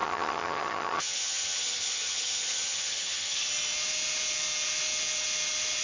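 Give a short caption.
Engine and propeller of a Cessna 170B floatplane running steadily, heard from inside the cockpit.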